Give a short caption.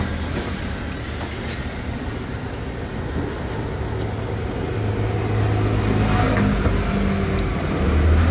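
Road traffic.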